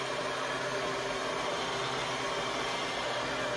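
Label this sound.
immersion blender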